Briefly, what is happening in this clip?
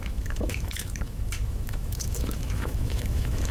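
A person chewing a mouthful of hot dog topped with mac and cheese, close to the microphone.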